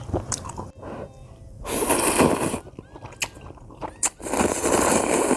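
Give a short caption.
Chopsticks and a wooden spoon clicking and knocking against a pan of ramen as noodles are stirred and lifted.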